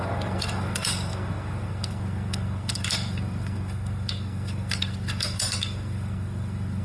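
Sharp metal clicks and clinks of hand tools and a cam-locking tool against an Evo 9 engine's cam gears while a timing belt is fitted. The clicks come about a second in, around three seconds in, and in a quick cluster around five and a half seconds, over a steady low hum.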